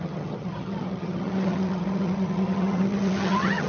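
Speedboat engine running steadily at speed, heard from on board, over the rush of water and wind on the microphone. A person gives a short rising yell about three seconds in.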